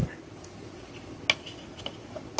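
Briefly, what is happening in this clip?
A few light clicks and taps from a small circuit-board module and a metal pointer being handled on a wooden desk.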